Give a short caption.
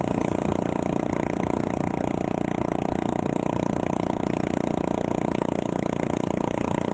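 Motorcycle engine running steadily while riding at cruising speed, with a steady rush of wind and road noise.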